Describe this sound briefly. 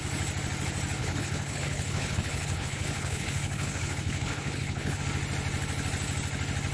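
Sawmill band saw running steadily with a loud low drone, its blade cutting along a teak log.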